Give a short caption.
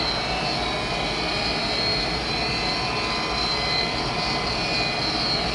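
Vintage Armstrong gas furnace running steadily: its draft inducer motor and blower fan make a constant whirring hum with a steady high whine.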